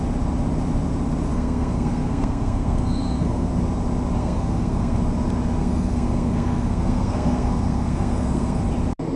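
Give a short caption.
Diesel passenger train heard from inside the carriage while moving: a steady low engine drone over running rumble.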